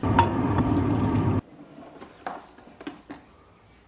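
A loud rushing noise that cuts off sharply about one and a half seconds in, then quiet room tone with a few light clicks and knocks as the tonearm of a portable record player is handled and set onto a record.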